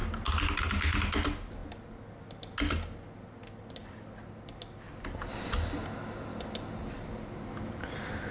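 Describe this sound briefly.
Computer keyboard keystrokes and clicks over a faint steady hum.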